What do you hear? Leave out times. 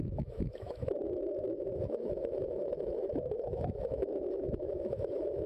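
Muffled underwater noise picked up by a camera submerged in the sea: water rumbling and crackling against the camera with a steady hum.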